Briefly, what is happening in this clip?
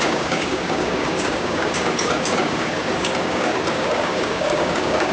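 Whisk beating spätzle batter in a stainless steel bowl: steady, rapid clicking and scraping against the bowl.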